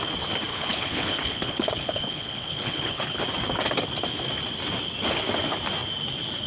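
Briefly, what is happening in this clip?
Steady high-pitched insect drone, with scattered soft rustles and clicks of coffee branches and cherries being handled as ripe coffee cherries are hand-picked.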